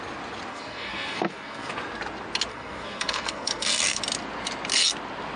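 Hand socket ratchet clicking in short runs while a coolant temperature sensor is tightened into the engine, with a sharp knock about a second in.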